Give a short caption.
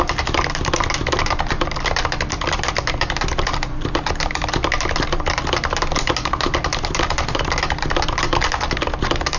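Continuous typing on a Cooler Master NovaTouch keyboard in a Norbatouch case: Topre switches with unlubed sliders, lubed stabilizers and GMK Classic Retro keycaps, a dense run of keystrokes broken by a few short pauses.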